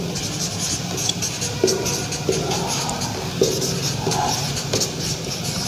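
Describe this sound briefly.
Marker pen writing on a whiteboard: faint, irregular short strokes and squeaks of the felt tip on the board.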